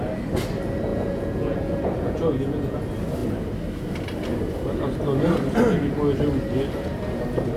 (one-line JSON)
{"title": "Stockholm Arlanda International Airport / Terminal 2 - 3 - 4 - 5, 190 60 Stockholm-Arlanda, Sweden - Waiting for departure", "date": "2018-12-16 07:38:00", "description": "Waiting for my flight. Luggage noises, airport announcement in Swedish and English, people talking.\nRecorded with Zoom H2n, 2 channel stereo mode", "latitude": "59.65", "longitude": "17.93", "altitude": "34", "timezone": "Europe/Stockholm"}